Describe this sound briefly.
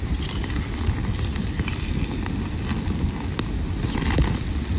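Wood campfire burning with a low, steady rumble of flame and frequent sharp crackles and pops from the burning wood.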